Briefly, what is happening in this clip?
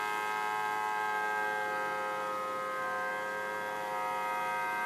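3D-printed miniature Thunderbolt siren, its horn rotating, running at steady speed with its 4/5-port chopper sounding a two-tone chord.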